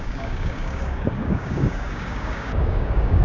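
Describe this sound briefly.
Road vehicle noise.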